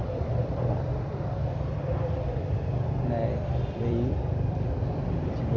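Scooter engine idling with a steady low rumble, with voices talking over it partway through.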